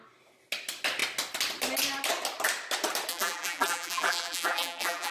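Hands clapping: a quick, uneven run of claps that starts about half a second in and keeps going.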